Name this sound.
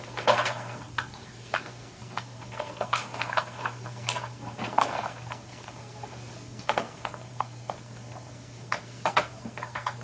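clicks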